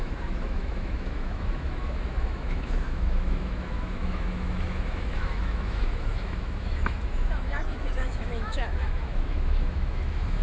Xujiahui, Shanghai - walk into the Mall
From the street to go into the shopping center, Traffic Sound, Crowd, Binaural recording, Zoom H6+ Soundman OKM II